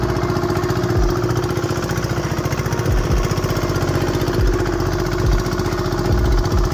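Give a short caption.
A small boat's engine running steadily under way, a fast even pulsing beat, with irregular low thumps of wind buffeting the microphone.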